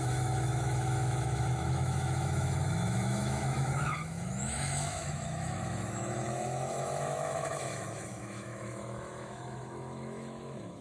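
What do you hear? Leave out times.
Turbocharged pickup trucks, a Chevrolet S10 and a GMC Syclone, drag racing: engines rumbling at the line.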